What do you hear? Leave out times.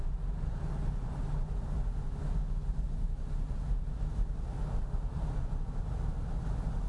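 Fuel-injected Chrysler 440 cubic-inch (7.2 L) V8 of a 1974 Jensen Interceptor, pulling steadily up a mountain pass with a deep, even throb and no big revving. It is heard inside the cabin, with road and wind noise under it.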